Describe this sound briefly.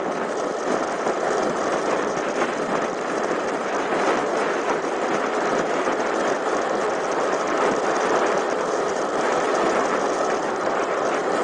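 Steady rumbling road and wind noise from a camera riding on a moving bicycle.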